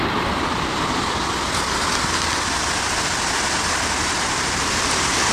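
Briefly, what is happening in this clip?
Surf washing up on a sandy beach, a steady rush of breaking waves.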